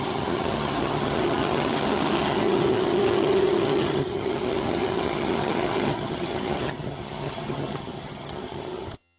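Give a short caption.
Jet airliner engines running with a steady whine over a rushing hiss.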